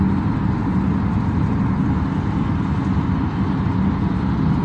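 Steady low road and engine noise inside a car's cabin while cruising on the freeway in sixth gear on cruise control.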